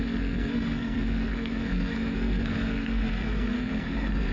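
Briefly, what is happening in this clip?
Ski-Doo Renegade 1200 snowmobile's three-cylinder four-stroke engine running at a steady cruise, its pitch dipping and rising a little with the throttle, under wind noise.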